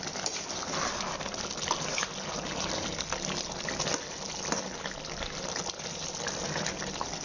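Thick chicken curry simmering in a pan, bubbling and popping, with a ladle stirring through the gravy over a steady rushing hiss.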